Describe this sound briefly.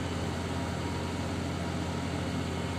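Bulldozer diesel engine running steadily while working, heard close from the operator's seat beside the exhaust stack.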